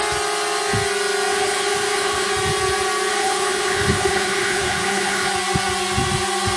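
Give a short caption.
DJI Mavic Mini quadcopter's propellers whining steadily in flight, several pitches at once that shift slightly as it manoeuvres, with scattered low thuds.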